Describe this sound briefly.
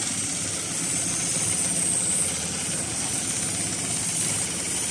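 HighTex MLK500-2516 heavy-duty CNC sewing machine running an automatic stitch pattern on ratchet-strap webbing.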